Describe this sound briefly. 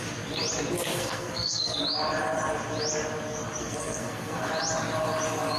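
Bird calling.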